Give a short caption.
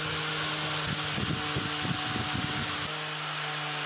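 Power tool spinning a wire wheel brush against the rusty iron head of a hatchet: a steady motor hum under a harsh scraping hiss as the rust is scrubbed off.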